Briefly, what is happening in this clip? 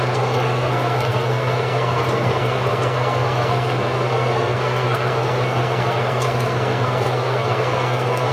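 A steady low mechanical hum, with a few light knocks and clicks from hands working seasoned chicken pieces in a plastic mixing bowl.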